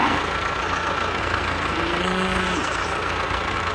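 Tractor engine running steadily at idle, an even low engine rumble with no change in speed.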